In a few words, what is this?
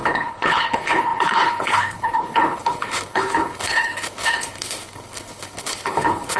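spatula stirring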